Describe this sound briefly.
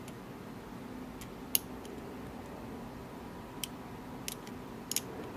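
Steel lock pick working the pins inside an Illinois Duo padlock's keyway: scattered sharp metallic clicks, a dozen or so at irregular gaps, over a faint steady background.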